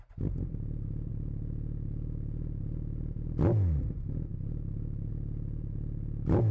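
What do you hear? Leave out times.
Suzuki B-King's 1340 cc inline-four idling and revved at standstill with about nine throttle blips, each rising sharply and dropping back to idle.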